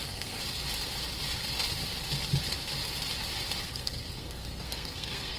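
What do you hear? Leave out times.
Chopped kimchi sizzling as it is stir-fried in a frying pan.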